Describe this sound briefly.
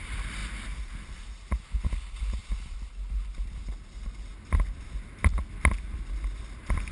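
Skis sliding and scraping over soft spring snow, with wind rumbling on the microphone.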